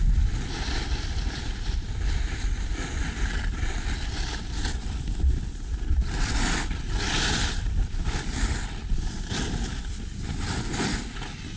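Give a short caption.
Wind rumbling on the microphone while skiing down a groomed piste.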